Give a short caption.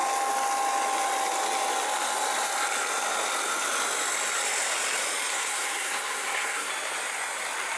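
HO-scale model freight cars rolling past on track: a steady rattling whir of small metal wheels on the rails.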